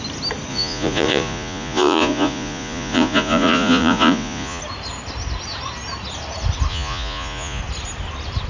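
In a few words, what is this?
rural ambience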